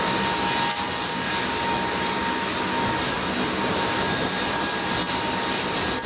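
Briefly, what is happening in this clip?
Jet engines of a Tupolev Tu-154 whining steadily as the airliner taxis.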